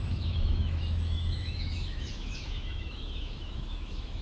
Via S. Francesco, Serra De Conti AN, Italia - giardini museo arti monastiche
Ambience with different birds, water dripping, some traffic from distance.
(xy: Sony PCM-D100)